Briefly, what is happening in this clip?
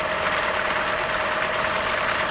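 Electric sewing machine running at speed, stitching fabric: a steady motor whine over a fast, even clatter of the needle mechanism.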